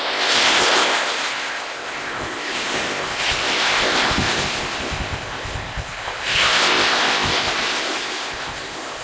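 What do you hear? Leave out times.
Ocean surf.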